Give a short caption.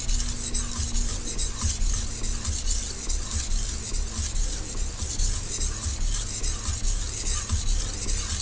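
Chef knife blade scraping back and forth across a whetstone in quick, even strokes, a gritty rasp that repeats steadily.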